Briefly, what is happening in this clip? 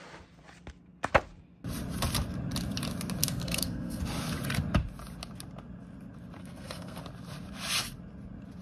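Paper rustling and scraping as a spiral-bound notebook and paper sheets are handled on a desk.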